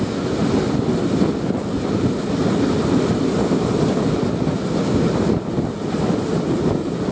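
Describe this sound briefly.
Steam-hauled passenger train running at speed, heard from an open carriage window: a steady rumble of wheels on rail with wind buffeting the microphone.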